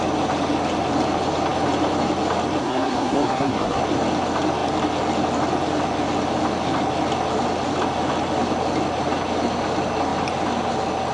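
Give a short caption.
Metal lathe running steadily, its chuck spinning as a carbide tool turns down the weld bead on a repaired Suzuki TS125 steel shift shaft. It gives a constant motor and gear drone with a low hum underneath.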